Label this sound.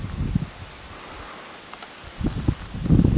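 rustling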